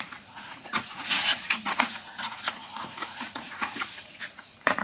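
Earbuds and neckband cable being pulled out of a cardboard packaging insert: light rustling and scraping with scattered small clicks, and one short louder rustle about one and a half seconds in.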